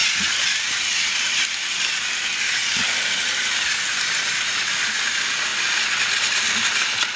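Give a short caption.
Battery-powered TrackMaster toy trains running on plastic track: the steady whirring and clatter of their small motors, gears and wheels.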